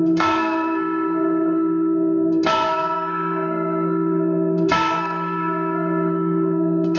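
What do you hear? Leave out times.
Church bells of a four-bell peal, three of them Baroque bronze bells cast in 1788, ringing.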